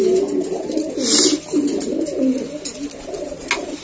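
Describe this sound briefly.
Domestic pigeons cooing over and over in low, rolling phrases, with a few sharp clicks in between.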